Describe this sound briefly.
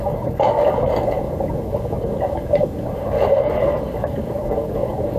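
Underwater pool ambience picked up by a submerged camera.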